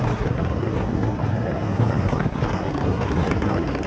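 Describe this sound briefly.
Adventure motorcycle riding along.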